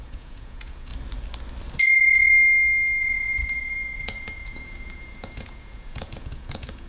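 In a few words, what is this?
computer sound effect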